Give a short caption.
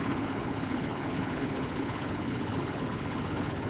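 Several small single-cylinder diesel engines running together at a steady speed, each driving a grass chopper as dry grass and straw are fed in and shredded. A dense, continuous machine noise with no breaks.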